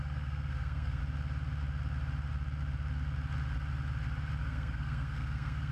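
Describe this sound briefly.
Aeronca light aircraft's piston engine and propeller running steadily in flight, heard from a camera mounted outside on the airframe, with a constant low hum and a rushing noise above it.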